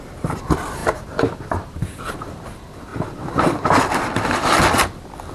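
Cardboard box and crumpled kraft packing paper rustling and crinkling as a boxed part is lifted out, with a few light knocks early on and the loudest rustle between about three and a half and five seconds in.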